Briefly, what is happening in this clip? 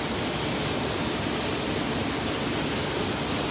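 Steam locomotive R707 blowing off steam from its safety valves: a loud, steady hiss that holds without a break.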